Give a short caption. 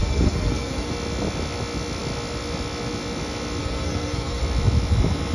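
Trane heat-pump rooftop unit running in cooling mode with its indoor blower shut off: the compressor and condenser fan make a steady hum. Wind buffets the microphone in gusts.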